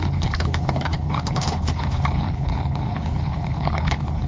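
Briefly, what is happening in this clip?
Engine and road noise of a moving vehicle, heard from the vehicle itself.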